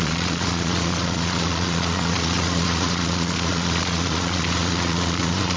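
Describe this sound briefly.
Car rolling slowly along a dirt road: a steady low engine hum with the rustle of tyres on the dirt.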